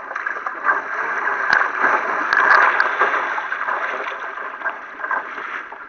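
Kayak paddle strokes in choppy water, with water splashing and rushing against the hull close to a deck-mounted camera. A few sharp hits stand out between about one and three seconds in.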